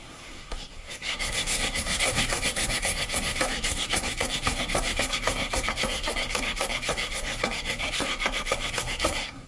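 A hand file rubbing across a circular saw blade's tungsten carbide tooth in quick, even back-and-forth strokes, hand-sharpening the tooth. The filing starts about a second in and stops just before the end.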